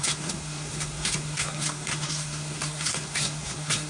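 Tarot deck shuffled overhand: faint, irregular flicks and taps of cards slipping from hand to hand, over a steady low hum.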